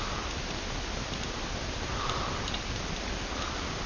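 A few faint, scattered computer mouse clicks over a steady low hum and hiss from the recording microphone.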